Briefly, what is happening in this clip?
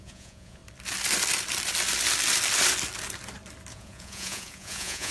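Plastic bubble-wrap packaging crinkling as a camera battery grip is unwrapped. It comes in bursts.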